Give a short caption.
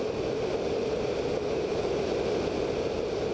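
VL Viima II biplane in flight, its Siemens-Halske Sh 14A seven-cylinder radial engine and propeller running steadily, mixed with wind rush over a wingtip-mounted camera's microphone.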